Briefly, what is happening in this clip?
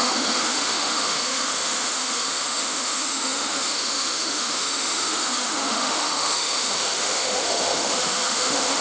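Air blower (car dryer) blowing through a flexible hose onto a wet tyre to dry it: it comes on at once and runs as a steady rushing hiss with a faint high whine from the motor.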